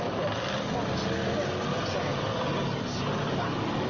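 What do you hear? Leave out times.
Lifted pickup mud truck's engine revving up and down as its big mud tyres churn through a deep mud bog, with voices over it.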